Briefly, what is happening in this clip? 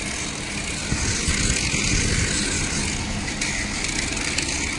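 Small DC motor of a homemade toy car whining steadily at a high pitch over a low rumble of the drive and wheels.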